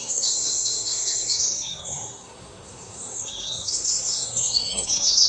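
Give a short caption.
Several small birds singing and chirping.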